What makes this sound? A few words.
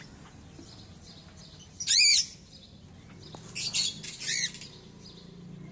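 cockatiel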